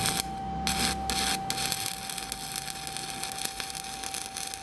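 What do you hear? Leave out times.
Stick-welding arc from an E7018 1/8-inch electrode, struck by scratching it on the work.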